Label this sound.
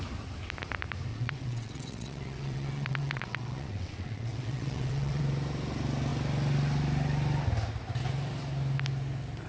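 vehicle engine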